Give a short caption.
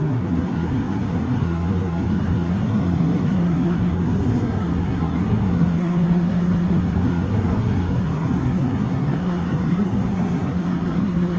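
MAN Lion's City Euro 6 city bus idling at a standstill, its MAN D0836 LOH six-cylinder diesel running steadily.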